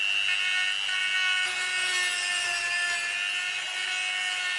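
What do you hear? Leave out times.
Handheld rotary tool with a sanding drum whining at high speed as it sands the cast metal frame of a toy revolver.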